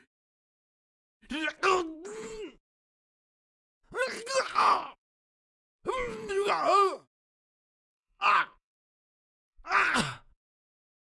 Sound effects > Human sounds and actions
Leidende Schreie Normal
A few screams from me for our torture scene in an Horrormaze.
fear, horror, pain, painfull, scream, screaming